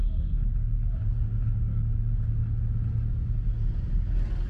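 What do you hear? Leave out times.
Vehicle driving on city roads: a steady low engine and road rumble.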